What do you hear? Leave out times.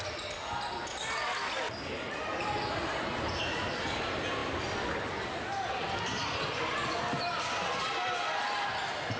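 Basketball bouncing on a hardwood gym floor amid the steady, indistinct chatter of a crowd, echoing in a large gym.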